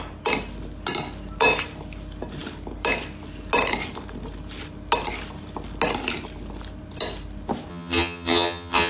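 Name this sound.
spoon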